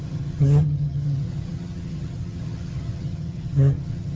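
A voice sounding the isolated German voiced consonant [z] (the voiced s) twice, each a short buzz with a faint hiss, the first about half a second in and the second, briefer, near the end, over a steady low electrical hum.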